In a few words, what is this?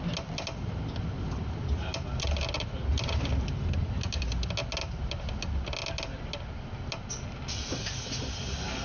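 bus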